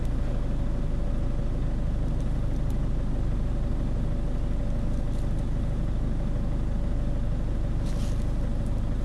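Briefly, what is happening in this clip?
A motor vehicle's engine running steadily: a loud low rumble with a constant hum.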